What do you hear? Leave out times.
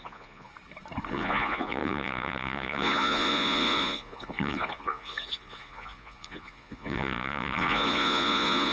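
A scuba diver breathing through a regulator underwater: inhalations hiss and exhalations gurgle out as bubbles.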